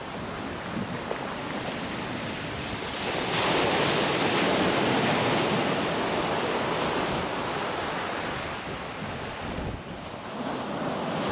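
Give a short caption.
Small waves breaking and washing up a sand-and-shingle beach.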